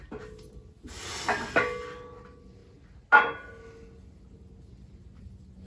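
Iron weight plates on plate-loaded farmer's walk handles clinking and clanging as the handles are gripped and lifted off the ground: a light click, then two sharp clinks, then the loudest clang about three seconds in. Each strike leaves a metallic ring that dies away, the last one over about a second.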